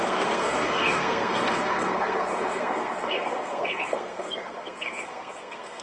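Garden ambience: small birds chirping in short scattered calls over a steady rushing noise that fades away over the last couple of seconds.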